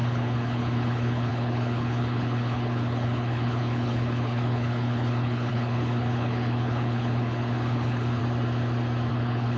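A steady low electrical hum with no change in pitch or level.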